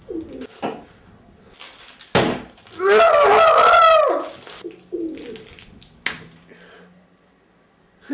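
A man's loud, strained growl of effort lasting over a second as he bites and tugs at a plastic food wrapper that won't open. Crackling and clicking of the plastic come before and after, with a sharp crack just before the growl.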